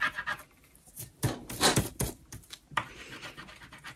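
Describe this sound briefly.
A coin scraping the coating off a scratch-off lottery ticket on a tabletop, in quick repeated strokes.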